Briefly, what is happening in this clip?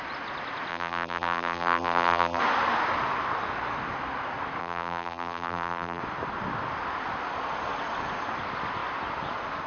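Road traffic.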